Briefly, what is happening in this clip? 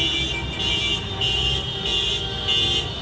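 Vehicle horns honking over the running engines of a slow tractor convoy. Held horn tones sound throughout.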